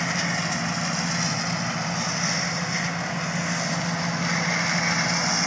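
New Holland TC57 combine harvester running steadily while harvesting soybeans: a constant engine hum that does not rise or fall.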